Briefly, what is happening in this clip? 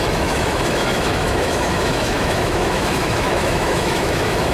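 Coal train's hopper cars rolling past close by at speed: a loud, steady rumble and rattle of steel wheels on the rail joints.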